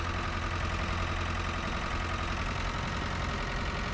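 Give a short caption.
Farm tractor's diesel engine running steadily, with a steady high whine over it.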